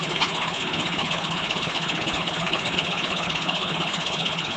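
Diesel tractor engine idling steadily, with a single sharp click about half a second in.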